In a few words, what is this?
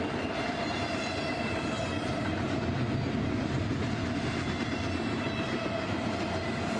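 freight train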